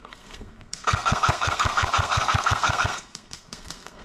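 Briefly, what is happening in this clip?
Airsoft guns firing: a few single shots.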